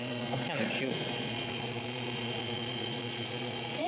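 Steady electrical mains hum, with one short, high vocal squeal falling sharply in pitch about a second in.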